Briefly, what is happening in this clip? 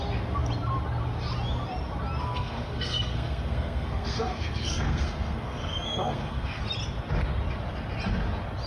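Birds chirping and calling over the low engine rumble of a garbage truck that slowly fades as the truck drives away.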